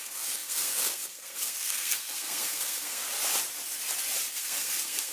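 Plastic bubble wrap crinkling and rustling as it is pulled and unwrapped by hand, with one sharp snap near the end.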